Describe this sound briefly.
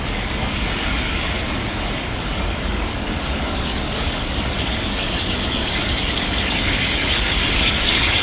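Steam locomotive working a train of passenger coaches as it approaches.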